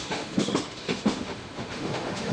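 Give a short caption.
Two Indian Railways trains crossing on adjacent tracks: the wheels of the passing coaches clatter over the rail joints under a steady rumble.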